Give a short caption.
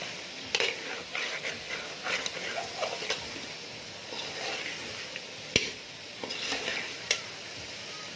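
A metal spoon stirring chicken curry in a metal pot, scraping and clicking against the pot's sides and bottom, with the chicken sizzling as it cooks.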